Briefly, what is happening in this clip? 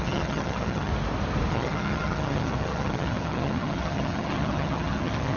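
Swat River rapids rushing over rocks: a steady, unbroken roar of fast whitewater.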